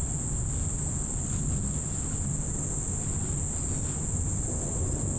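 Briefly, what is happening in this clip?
Insect chorus, such as crickets, singing one steady, unbroken high-pitched note.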